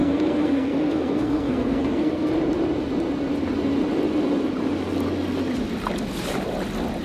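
Electric trolling motor on a bass boat's bow running with a steady, slightly wavering hum, which stops about six seconds in.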